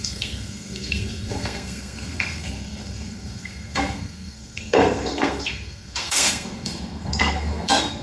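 Chopsticks and a metal spatula knocking against a nonstick frying pan and a plate as fried sweet potato sticks are lifted out, over a faint frying sizzle. Light taps at first, then a handful of sharper clinks in the second half, the loudest about six and a half seconds in.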